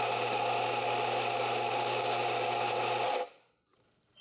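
Rancilio Rocky espresso grinder's motor and flat burrs grinding coffee beans: a steady, fairly deep-toned grinding that runs about three and a half seconds, then the motor is switched off and spins down.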